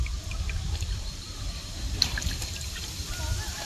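Water trickling and dripping as a wet nylon cast net is gathered up and handled in river water, with scattered small clicks and splashes.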